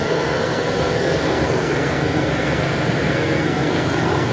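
Steady mechanical whir with a low hum.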